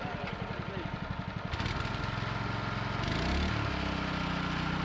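Small stationary engine driving a meat mincer, chugging slowly at first, then revving up about three seconds in and settling into a steady, faster run.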